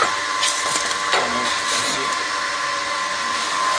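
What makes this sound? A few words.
machinery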